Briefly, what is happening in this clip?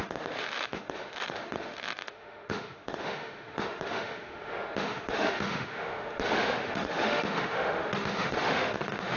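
Jack 2 consumer firework battery firing: a dense, unbroken run of shots and popping, crackling bursts.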